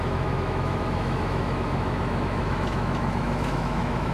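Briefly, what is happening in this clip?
Tractor-trailer truck driving steadily along a street, heard from inside the cab: a constant low engine drone mixed with road noise.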